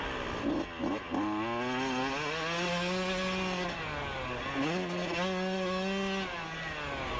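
Kawasaki KX125 single-cylinder two-stroke engine revving under hard acceleration on a motocross track. Its pitch rises and falls with the throttle: it is chopped and blipped briefly about half a second in, then held at high revs twice with a drop in between.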